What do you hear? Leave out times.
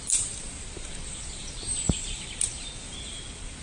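Hatchet chopping a mossy branch laid across a rotten log.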